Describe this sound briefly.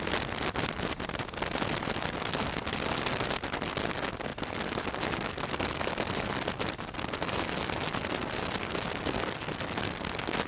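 Steady wind rush and road noise buffeting a helmet-mounted camera on a moving BMW R1200RT motorcycle.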